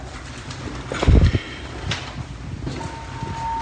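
Footsteps and handling knocks in a stairwell, the loudest a dull low thump just over a second in, with a few lighter clicks after it. A short steady beep sounds near the end.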